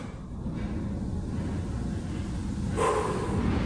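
A man's hard breathing under exertion over a low noisy rumble, then a louder, partly voiced strained exhale about three seconds in.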